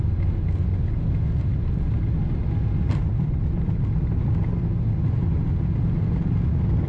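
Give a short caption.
Steady low rumble of a Boeing 777-300ER heard from inside the passenger cabin, from its GE90 engines and the airflow over the airframe.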